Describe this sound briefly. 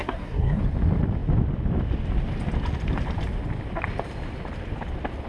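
Wind buffeting a helmet-mounted camera's microphone during a fast mountain-bike descent, with tyres running over dirt and loose stones and scattered clicks and rattles from the bike over bumps.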